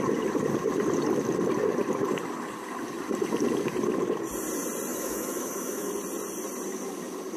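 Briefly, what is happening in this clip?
Scuba diver breathing through a regulator underwater.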